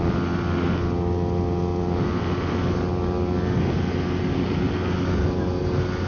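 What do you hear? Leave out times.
Yamaha R15 V4's 155 cc single-cylinder engine held at high, steady revs at about 125 km/h, its pitch barely changing, with wind rush over it.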